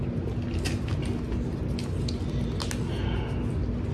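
Scattered small clicks and taps of hands handling food and plastic sauce cups while a sandwich is put together, with a pair of sharper clicks about three seconds in, over a steady low hum.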